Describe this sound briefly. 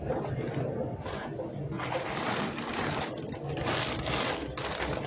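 Plastic bags and cardboard packaging rustling and crinkling as camera accessories are lifted out of their box.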